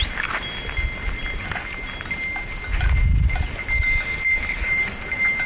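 Outdoor ambience of a sheep and goat flock grazing in scrub. Faint high steady ringing tones come and go throughout, a short rising whistle sounds just after the start, and a low rumble comes in the middle.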